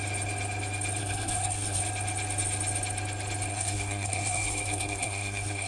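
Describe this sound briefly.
Sealey SM27 metal lathe running steadily while an aluminium ring is bored out on it: a constant low motor hum with higher steady whines that do not change.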